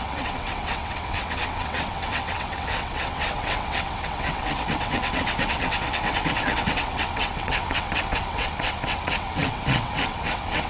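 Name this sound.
pastel pencil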